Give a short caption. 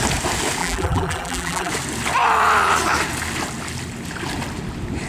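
Swimmers splashing and thrashing in a swimming pool, water sloshing and splashing.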